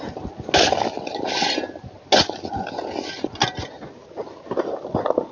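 Shovel working dry, loose dirt around a wooden post being set in its hole: two sharp strikes about a second and a half apart with a scrape of soil between them, then lighter knocks and scuffs.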